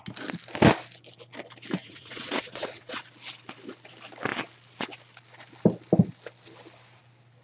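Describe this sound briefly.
Plastic shrink-wrap being cut and torn off a cardboard box, crinkling and crackling with many sharp snaps.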